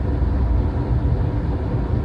Recorded the air conditioner in our room while in Amman/Jordan last summer with HQ Recorder for iOS.
room, atmosphere, dormitory, ambiance, summer, air-conditioner, hot, cold, ambient, AC, weather, conditioner, dorm, field-recording, ambience, air, Amman, cool, Jordan